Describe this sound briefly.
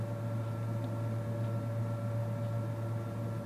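Steady low mains hum from a large toroidal transformer feeding a bench power supply kit that is driving a lamp load.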